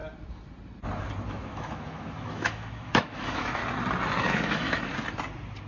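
Skateboard wheels rolling over stone paving, then a tail pop and, half a second later, a sharp slap as the board lands a backside 180 down a set of stone steps. The wheels roll on louder over the paving stones after the landing, and there is one more click near the end.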